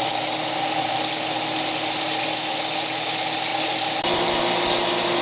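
Breaded chicken pieces frying in hot oil in a skillet: a steady sizzle, with a steady mechanical hum underneath. The sound changes abruptly about three and a half seconds in, when the hum shifts to a different pitch.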